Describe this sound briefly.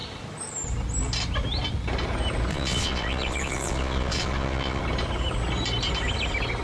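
Small plastic toy parts and a metal pin being handled and fitted together: scattered sharp clicks and knocks, about six of them, over a steady low hum that cuts out now and then.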